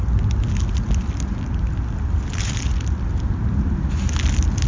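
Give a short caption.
Dry fallen leaves and twigs crackling and crunching underfoot.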